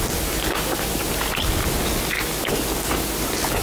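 A person chewing a mouthful of roast beef sandwich on whole-wheat bread with crisp lettuce: faint, irregular small clicks and crunches.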